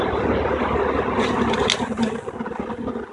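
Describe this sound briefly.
Honey bee swarm buzzing steadily as a dense mass of bees crowds into a swarm trap's entrance hole.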